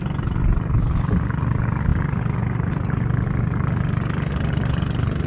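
Outrigger boat's engine running steadily with a low, even hum.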